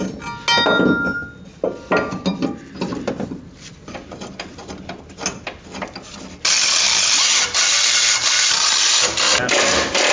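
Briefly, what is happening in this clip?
Steel engine-mount bracket clanking and ringing as it is handled.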